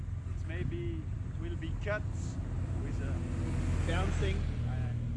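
Motorcycle engine idling steadily, a low even rumble, with indistinct men's voices talking over it in short snatches.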